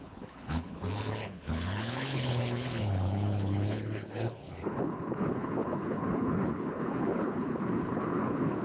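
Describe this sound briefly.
Kamaz rally truck's diesel engine revving, its pitch rising and falling, with wind buffeting the microphone.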